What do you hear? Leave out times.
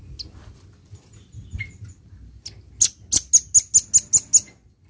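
Velvet-fronted nuthatch calling: a few scattered faint chips.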